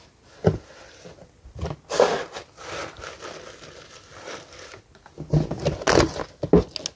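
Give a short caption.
Paper and a paper box handled by hand: tissue paper crinkling and stiff paper rustling and tapping in irregular bursts.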